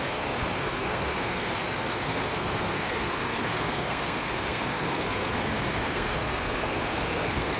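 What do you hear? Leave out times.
Heavy rain pouring down steadily, an even hiss of downpour drumming on corrugated tin roofs.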